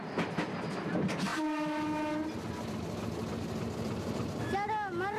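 Train of water tanker wagons on the move, wheels clattering and knocking on the rails, with the train's horn sounding one steady blast of about a second, one and a half seconds in. A voice calls out near the end.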